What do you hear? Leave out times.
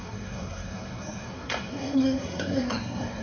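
Frying pan and metal spatula knocking and clinking as they are handled.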